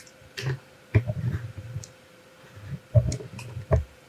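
Handling noise of a camera being repositioned: scattered clicks and soft low knocks, in clusters about a second in and again around three to four seconds in.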